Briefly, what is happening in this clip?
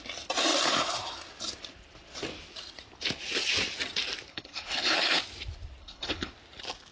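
Snow shovel scraping and pushing wet snow across concrete paving tiles in short, sharp strokes.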